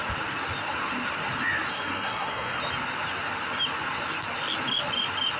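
Open-air insect and bird sounds over a steady hiss: a high insect chirp repeats about every two seconds, and near the end a bird gives a quick run of short high notes.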